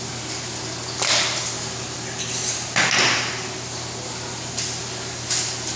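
Sharp swishing and knocking noises from a beef carcass being cut and pulled apart by hand with a butcher's knife: a loud one about a second in, a double one about three seconds in, and a fainter one near the end. A steady low hum from room machinery runs underneath.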